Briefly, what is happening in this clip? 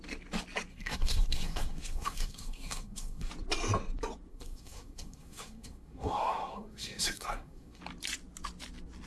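Close-miked chewing of crispy fried chicken nuggets.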